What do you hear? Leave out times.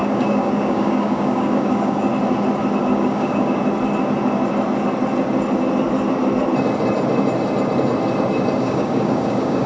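Monarch lathe running, with a boring bar taking a slow-feed finishing cut inside a steel pipe held in a steady rest: a steady mechanical hum with several steady whining tones.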